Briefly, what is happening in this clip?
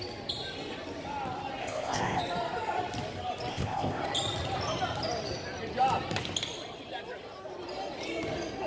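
A basketball being dribbled on a hardwood gym floor during play, with indistinct shouts and voices from players and spectators echoing in the large gym.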